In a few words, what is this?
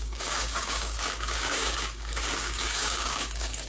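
plastic packaging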